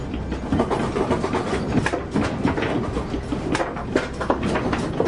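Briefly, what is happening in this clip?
A house rattling and creaking in earthquake shaking: windows, shelves and fittings clatter continuously over a steady low rumble.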